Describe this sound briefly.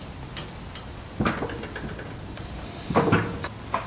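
Parts and tools being handled on a moped engine.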